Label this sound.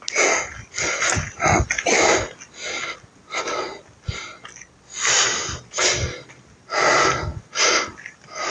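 breathing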